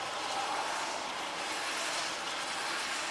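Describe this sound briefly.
Cars and trucks passing on a rain-soaked road, tyres hissing through standing water.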